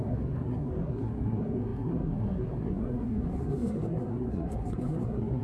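Steady low rumble of cabin noise inside an Airbus A350 in cruise: engine and airflow noise, even and unbroken.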